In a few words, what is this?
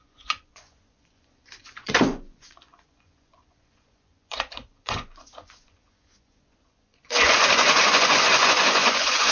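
power drill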